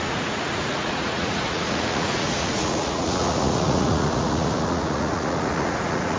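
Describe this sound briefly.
Ocean surf breaking on a beach: a steady wash of foaming water.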